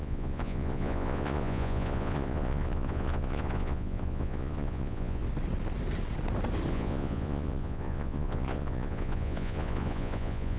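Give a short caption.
Storm surf on the Sea of Azov: waves breaking and foam washing through the shallows, with wind buffeting the microphone throughout.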